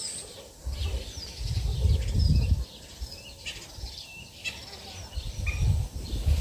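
Small birds chirping in short, scattered calls, with bursts of low rumble; the loudest rumble comes about one and a half to two and a half seconds in.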